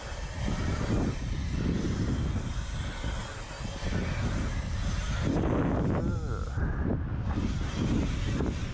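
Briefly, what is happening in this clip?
Wind buffeting a helmet-mounted action camera's microphone, mixed with bike tyres rolling over an asphalt pump track. The noise is loud, steady and deep, with no clear tone.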